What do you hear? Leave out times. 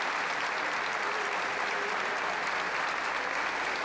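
Audience applauding steadily and at length in a large hall.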